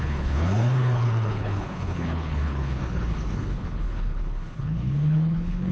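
Engine of a 2004 Chevy Colorado pickup with a five-speed manual, driving slowly. Its pitch rises about half a second in and settles back, then rises again about four and a half seconds in and falls off near the end as the driver eases off.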